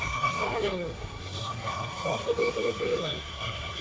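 Steady street-traffic rumble with a held vehicle horn, which sounds for about a second at the start and again from about halfway, under people talking.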